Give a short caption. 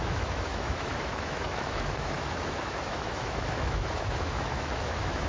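Steady rain falling.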